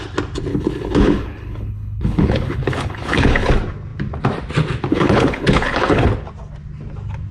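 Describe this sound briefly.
Cardboard box and packaging being opened and handled: irregular thunks and knocks mixed with short scrapes and rustles of cardboard and plastic.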